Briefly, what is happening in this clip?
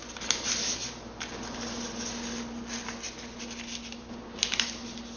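Sheet of lined notebook paper being folded by hand: irregular rustling and crinkling with sharp crackles as folds are pressed flat.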